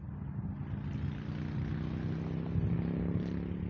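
An engine running steadily: a constant low hum over a rushing noise that eases off slightly near the end.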